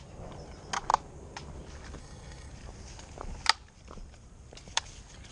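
Footsteps of a person walking dogs, with a few scattered sharp clicks and knocks from the retractable leads and their handling. There is a low rumble of movement underneath.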